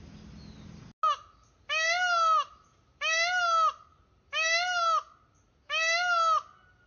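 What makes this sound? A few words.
peacock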